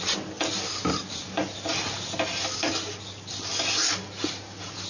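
Hand rubbing and mixing dry flour with a little oil in a steel bowl: a run of soft, irregular scrapes and taps as the fingers brush through the flour and against the metal, the loudest about four seconds in.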